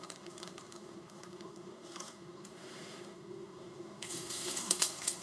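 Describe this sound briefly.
Broth being ladled from a pot into a bowl: quiet liquid and utensil sounds.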